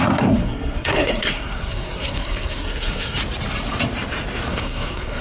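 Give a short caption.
A cloth rag rubbing boiled linseed oil into a hickory hammer handle.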